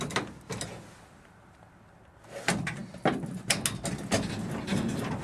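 Clunks, clicks and rattles of a Stearman biplane's rudder pedals and toe-brake linkage being pressed to test the brakes: a cluster of knocks at the start, a short lull, then a run of knocks and rattles through the last three seconds.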